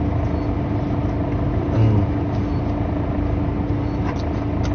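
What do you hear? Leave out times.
Steady hum of a parked car running, heard from inside the cabin.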